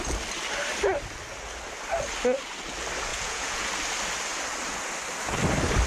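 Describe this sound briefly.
Rushing water in a canyon watercourse, a steady hiss.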